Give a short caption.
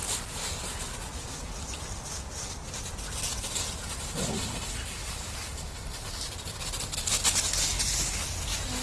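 Two dogs' paws running and scuffling through dry fallen leaves, an irregular rustling.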